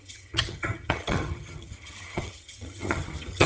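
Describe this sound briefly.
Slabs of salted, pepper-coated pork cheek being handled on a plastic-covered wooden board: a scattering of soft knocks and rustles.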